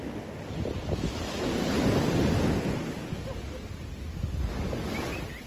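Sea waves washing, with wind buffeting the microphone; the rush swells loudest about one and a half to two and a half seconds in.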